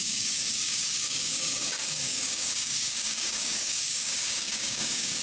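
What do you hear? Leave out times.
Steady background hiss.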